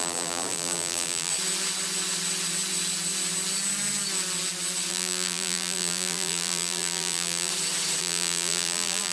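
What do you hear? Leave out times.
Quadcopter's electric motors and propellers humming steadily, heard from the drone's own camera.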